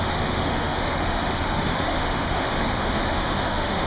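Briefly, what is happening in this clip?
Rushing water of a rain-swollen creek in overflow, a steady even rush with a deep rumble underneath.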